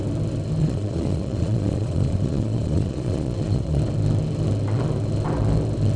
Southville, Bristol, Bristol, City of Bristol, UK - Noisy Air Vent on Pavement
Yellow air vent on pavement making loud clicking noise, recorded with NTG-2 onto minidisc.
20 December 2014, 20:00